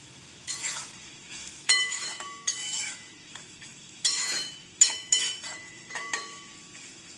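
Flat metal spatula stirring chunks of tomato in a metal kadai: about seven scrapes and clinks of metal on the pan between a half and six and a half seconds in, some ringing briefly, over a faint sizzle of the cooking tomatoes.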